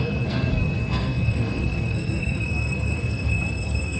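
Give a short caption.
An R160A subway train pulls into an underground station and slows, its wheels rumbling on the track under a steady high-pitched squeal.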